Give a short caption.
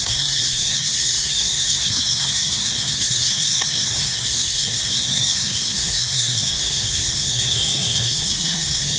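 Steady, high-pitched insect chorus that never lets up, over a low rumble.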